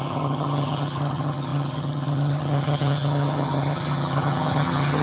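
Light propeller aircraft's engine and propeller droning steadily as the plane flies low past, growing gradually louder.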